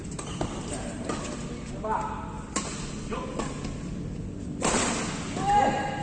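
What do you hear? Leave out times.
Badminton racquets striking a shuttlecock in a doubles rally: a string of sharp cracks, each ringing in the large hall.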